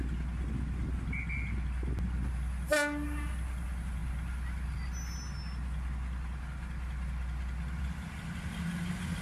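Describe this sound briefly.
Class 42 Warship diesel-hydraulic locomotive idling with a steady low rumble.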